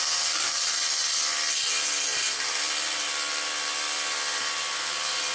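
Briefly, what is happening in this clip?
Cordless drill running under load at the base of a metal railing post, drilling into the concrete for its anchors.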